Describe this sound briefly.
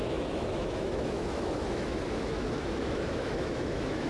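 Steady, even rush of flowing water inside a rock grotto.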